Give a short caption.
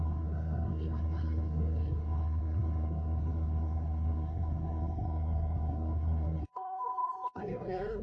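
A fishing boat's engine running steadily under way.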